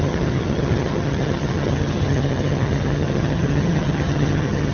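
Steady rush of a fast river current swirling past a concrete ledge, an even wash of water noise without breaks.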